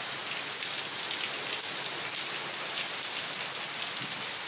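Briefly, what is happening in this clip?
Heavy squall-line rain pouring down steadily, an even hiss of rain on the ground and surfaces.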